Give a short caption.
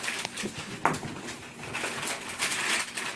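Kittens playing with foil balls on carpet: a scatter of light taps, scuffles and rustles.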